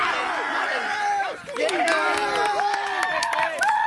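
Several people shouting and cheering at once in overlapping, drawn-out calls, with a brief lull a little before halfway and a few sharp claps.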